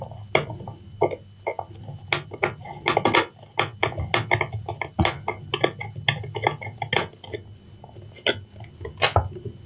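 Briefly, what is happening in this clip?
Screwdriver working on the small screws of a circuit board inside a plastic autopilot housing: irregular sharp clicks, taps and small scrapes of metal on screws and plastic as the board is unscrewed and handled, over a faint low hum.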